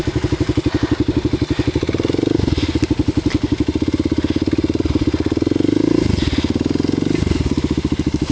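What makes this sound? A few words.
motorcycle engine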